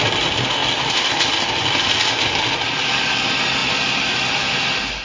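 Countertop blender grinding chunks of coconut with water into a pulp: the motor starts, runs steadily with the churning contents, and cuts off near the end.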